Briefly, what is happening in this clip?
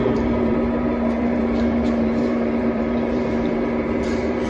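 Diosna HK224 bowl lifter's drive running with a steady hum as it raises a stainless-steel mixer bowl up its column.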